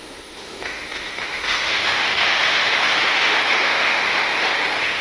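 Congregation applauding, starting about half a second in, swelling, then fading away near the end.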